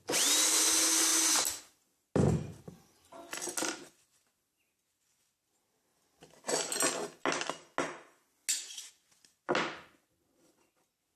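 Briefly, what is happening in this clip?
Router spindle running steadily with a high whine.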